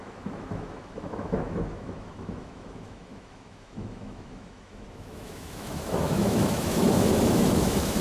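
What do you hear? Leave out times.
Thunder during a heavy thunderstorm.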